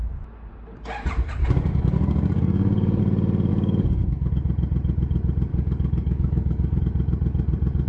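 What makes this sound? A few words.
motorcycle engine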